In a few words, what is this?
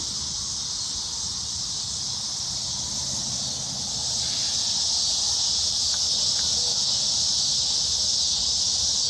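insects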